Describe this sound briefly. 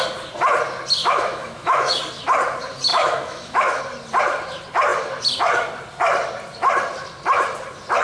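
Belgian Malinois barking at a standing, sleeved helper in IGP protection work.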